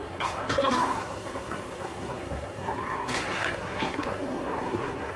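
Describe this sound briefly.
Rice boiling in water in an aluminium pot, a steady bubbling, while a metal slotted spoon stirs and scrapes in the pot.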